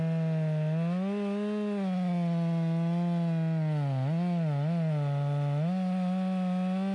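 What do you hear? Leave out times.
Stihl MS462, a single-cylinder two-stroke chainsaw, running flat out while cutting into a large firewood round.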